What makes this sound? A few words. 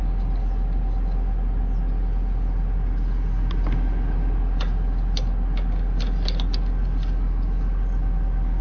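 tractor engine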